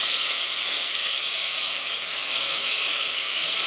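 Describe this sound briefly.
Gas torch flame hissing steadily at full heat while it melts brazing rod into the broken teeth of a steel lathe backgear. The tone of the hiss sweeps down and back up a few times as the torch shifts.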